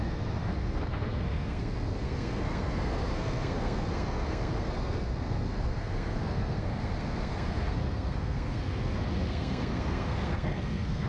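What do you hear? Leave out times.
Heavy wind buffeting on the microphone of a Kawasaki jet ski running at steady speed across open water, with the engine and water rushing underneath.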